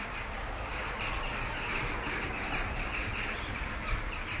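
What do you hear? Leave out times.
A large flock of western jackdaws calling all at once, a dense, unbroken chatter of overlapping calls, typical of birds gathering at an evening roost.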